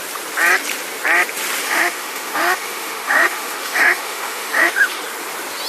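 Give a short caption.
A flock of waterfowl calling.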